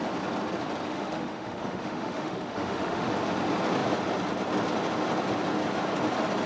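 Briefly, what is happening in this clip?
Heavy hurricane rain and wind beating on a vehicle's roof and windshield, heard from inside as a dense, steady rush.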